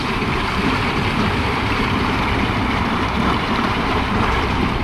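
Water rushing and churning into a single canal lock chamber as it fills, foaming up 'bubble bath style'. A steady rushing noise.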